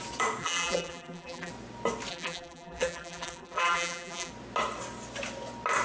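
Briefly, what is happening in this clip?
Wooden spoon stirring oiled, salted chicken wings in a stainless steel mixing bowl.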